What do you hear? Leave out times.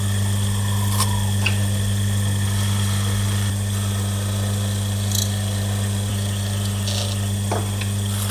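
Electric motor of a jeweller's spindle switched on, giving a steady low hum as it spins a gold bangle on a plastic mandrel.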